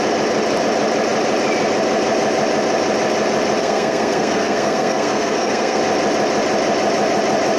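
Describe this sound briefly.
Concrete pile production machinery, including the automatic concrete feed machine, running with a loud, steady drone.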